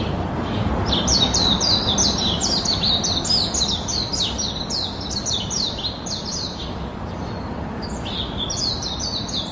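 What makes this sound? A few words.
bird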